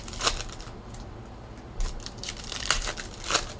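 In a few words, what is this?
card pack wrapper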